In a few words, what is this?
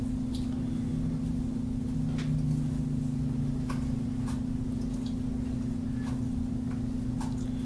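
hum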